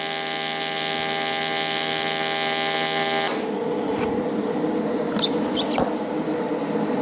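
AC TIG welding arc buzzing steadily on an aluminium plate, stopping suddenly about three and a half seconds in. A quieter steady hum follows, with a few light ticks near the end.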